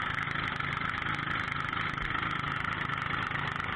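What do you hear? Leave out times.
Outrigger boat's engine running steadily at cruising speed, heard from on board.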